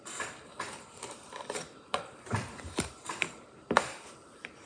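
Irregular light clicks and taps of small hard objects being handled on a countertop, the sharpest about two, three and four seconds in.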